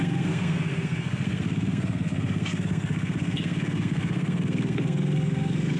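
A small engine running steadily with a fast, even pulse, with a couple of faint sharp clicks about two and a half and four and a half seconds in.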